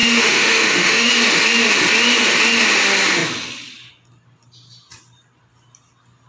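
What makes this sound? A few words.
blender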